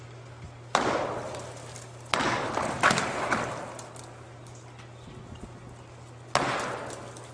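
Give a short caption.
Heavy hammer blows against the base of a concrete stave silo.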